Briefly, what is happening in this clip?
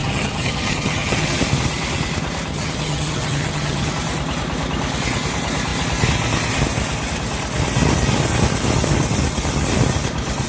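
Homemade engine-driven bandsaw mill running, its blade sawing lengthwise through a hard johar log. A steady engine drone sits under the cutting noise, which swells and eases several times during the pass.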